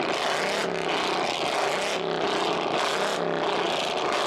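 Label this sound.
car exhaust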